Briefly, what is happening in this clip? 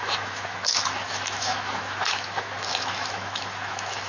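Close-up chewing and many irregular wet mouth clicks of someone eating chicken liver and gizzard adobo with rice by hand. A faint steady low hum runs beneath.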